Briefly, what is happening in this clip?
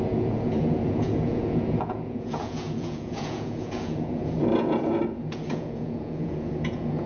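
BAe Jetstream 32 twin turboprop taxiing, its Garrett TPE331 engines and propellers running with a steady drone made of several low engine tones.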